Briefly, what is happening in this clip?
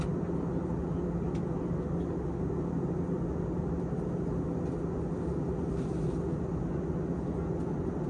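Steady in-flight cabin noise inside an Airbus A321 twin-jet: engine and airflow noise with a constant low hum.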